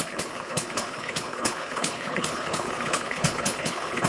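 Small Chinese model hit-and-miss engine running under load, driving a belt-driven dynamo: a steady run of sharp ticks, about four to five a second, over a constant whir.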